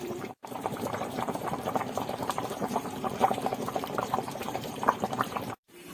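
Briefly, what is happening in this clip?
Menudo stew simmering in a pan: a steady bubbling with many small pops of the thick tomato sauce.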